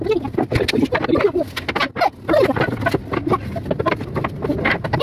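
Irregular wooden knocks and clicks as the pine slats and frame of a bunk bed are handled and tapped.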